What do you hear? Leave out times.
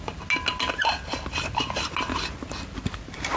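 Light clicks and scrapes of an E27 LED filament bulb being screwed into a plastic lamp socket by hand.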